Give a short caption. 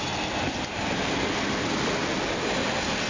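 Trenitalia Frecciarossa high-speed train rolling slowly along the platform, with a steady rumble of wheels on rail.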